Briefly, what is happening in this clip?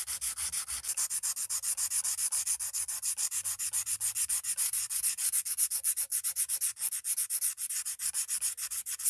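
Sandpaper rubbed back and forth over the rusty steel blade of an old pocket knife, a fast, steady scratching to scour off rust and grime.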